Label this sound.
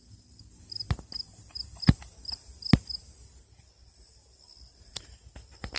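insect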